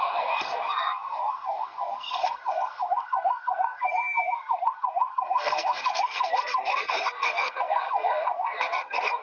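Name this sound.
siren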